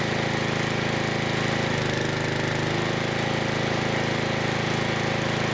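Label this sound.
generator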